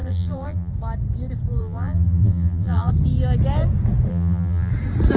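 People's voices talking in short phrases over a steady low rumble.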